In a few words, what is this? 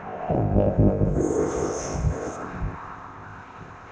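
traffic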